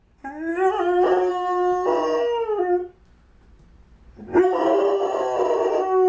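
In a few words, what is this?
dog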